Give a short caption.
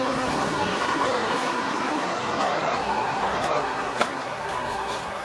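Road traffic noise: a continuous rush of passing vehicles that swells and fades.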